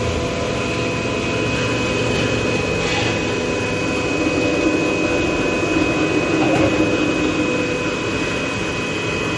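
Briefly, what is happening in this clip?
Square tube machine running steadily, a constant mechanical hum with several held tones, with a few sharp metallic knocks from steel tubes being handled.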